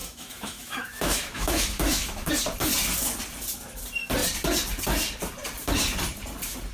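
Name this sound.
punching bag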